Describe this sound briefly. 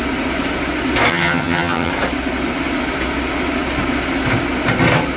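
JCB backhoe loader's diesel engine running steadily while the backhoe bucket digs in broken rock, with irregular knocks and clatters of stone against the steel bucket throughout.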